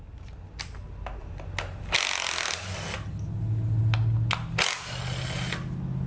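Cordless ratchet with a 10 mm socket spinning out the ignition coil bolts on an engine's valve cover: its electric motor runs in three stretches, pausing briefly about two and four and a half seconds in, with short harsher rattles near those pauses.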